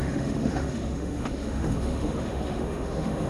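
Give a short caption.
Small boat engine idling with a steady low chugging, with faint chirps higher up.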